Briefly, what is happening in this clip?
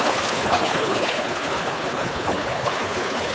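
Steady rush of fast-flowing river water, with scattered splashes and knocks of kayak paddles.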